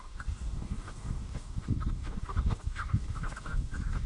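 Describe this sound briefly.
A flock of chickens clucking as they feed, many short overlapping calls throughout.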